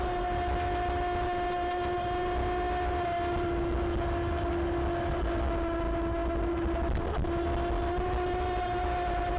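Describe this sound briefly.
RC speedboat's brushless electric motor running flat out, a loud steady whine that wavers slightly in pitch. Constant rushing of water and spray from the propeller's rooster tail lies under it.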